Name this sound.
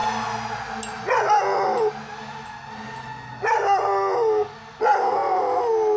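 dog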